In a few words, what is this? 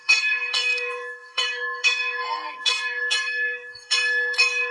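bell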